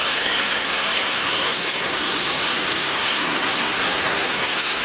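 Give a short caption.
CNC lathe turning a cast metal part under a coolant stream: a steady rushing hiss of cutting and spraying coolant, with scattered clinks of metal chips.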